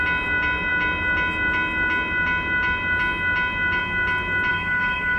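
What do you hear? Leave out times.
Freight train cars rolling past with steady wheel-on-rail noise.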